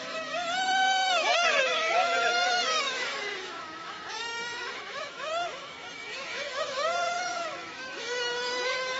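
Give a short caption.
Several 1/10-scale radio-controlled on-road touring cars racing, their motors buzzing and whining up and down in pitch as they accelerate and brake round the course.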